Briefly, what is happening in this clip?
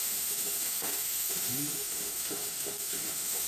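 Onions sizzling as they fry in hot cooking oil in a pan, stirred with a utensil knocking and scraping against the pan.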